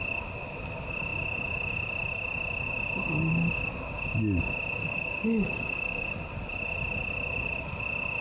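Crickets trilling in one steady, high-pitched unbroken trill that drops out briefly a few times. A few short, low, voice-like sounds come around the middle.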